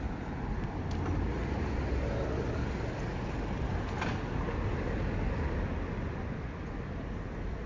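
City street traffic: motor vehicles running by in a steady low rumble, with a single sharp click about halfway through.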